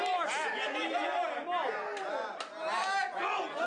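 A small crowd of people shouting and hollering in excited reaction to a battle-rap punchline, many voices overlapping at once, with a few sharp claps cutting through.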